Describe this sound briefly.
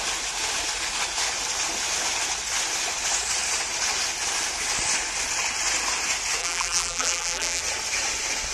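Water pumped by a Jodai DC 750 W solar-powered centrifugal pump gushing from the outlet pipe and splashing steadily onto the canal's surface, a continuous rushing hiss.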